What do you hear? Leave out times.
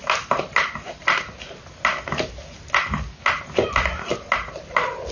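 Gloved fingers pressing and patting damp white plaster mix into a clear plastic mould tray, with faint irregular clicks, taps and rustles of glove and plastic.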